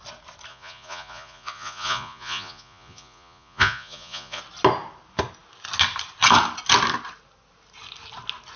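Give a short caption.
Kitchen food-preparation sounds: irregular knocks and clatters of utensils and cookware.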